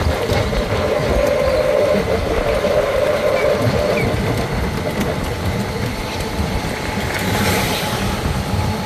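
Golf-cart-style resort buggy driving along a paved path: a steady whine from its motor that fades out about halfway, over a continuous low rumble of the ride.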